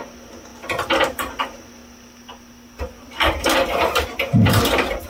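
Hands working cables and connectors into a server's hard drive cage: irregular light clicks and plastic and metal rattles in a few short clusters.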